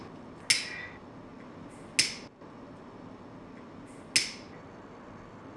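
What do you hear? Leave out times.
Disposable lighter struck again and again with the thumb.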